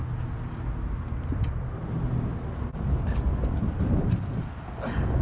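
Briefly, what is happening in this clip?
Dirt bike and ATV engines running at idle in the street, with indistinct voices of people talking around them.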